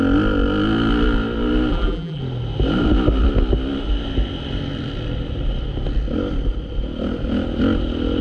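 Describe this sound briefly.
Honda CRF450 motocross bike's single-cylinder four-stroke engine being ridden hard, revving up and falling back over and over.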